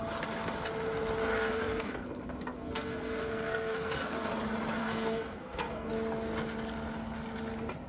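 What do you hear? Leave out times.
Brokk 150 demolition robot's electric-driven hydraulic system running, with a whine whose tones switch on and off and shift as the arm and bucket are worked. A few sharp clicks or knocks.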